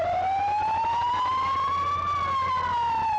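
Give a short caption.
Emergency vehicle siren wailing.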